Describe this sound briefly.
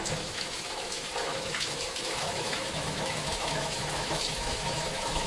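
Spring water falling steadily from two brass cow-head spouts into a stone tank, with faint splashes as a man puts his hands under the stream.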